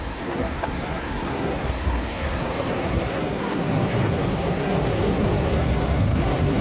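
Steady rush of a fast mountain river at a crossing point, a continuous even noise with one brief click about half a second in.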